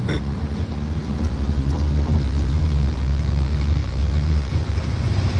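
Steady low drone of a truck's engine and road noise heard from inside the cab while driving on the highway.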